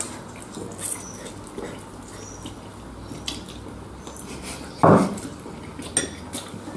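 People eating noodles with chopsticks: soft slurps and small clicks of chopsticks against porcelain bowls, with one louder sucking slurp about four and a half seconds in.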